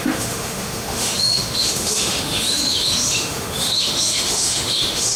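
Small birds singing: a quick run of short, high chirping notes, each dipping in pitch, starting about a second in and stopping shortly before the end, over a low steady background hum.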